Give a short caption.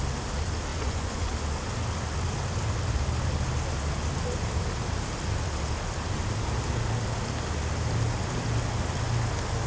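Steady outdoor background noise.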